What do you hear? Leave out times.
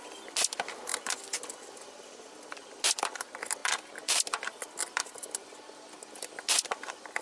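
Small steel screws and nut plates clicking and clinking against a thin aluminium panel and the bench as they are set in place by hand.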